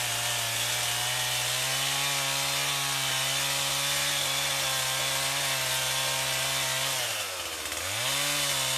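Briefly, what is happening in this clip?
Two-stroke chainsaw revving up from idle and running at high speed as it cuts into a tree trunk.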